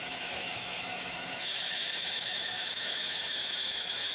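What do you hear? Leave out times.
CNC lathe running, spindle turning a metal bar while the tools cut it, a steady machining noise with a low hum.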